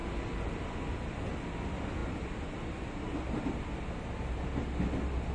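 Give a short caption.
Interior running noise of a JR 203 series EMU motor car at speed: steady rail and wheel rumble with a thin high whine that drifts slowly lower in pitch.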